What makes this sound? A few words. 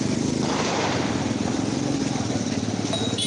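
crowd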